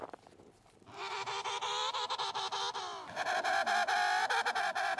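Emperor penguin calling with its head bowed to its chest: a long, wavering, many-toned call that breaks off just after the start, then after a short pause a two-second call that runs straight into a louder, higher one that stops abruptly near the end.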